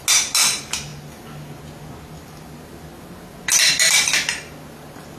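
Spoon clinking against a small glass bowl while vegetables are scooped out: two sharp taps near the start, then a quick run of clinks about four seconds in.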